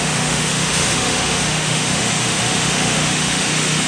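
A motor vehicle's engine running steadily, an even low hum over a broad rushing noise.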